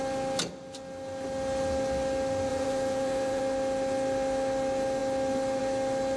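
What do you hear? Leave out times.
Ajax CNC carbide-tipped circular cold saw running.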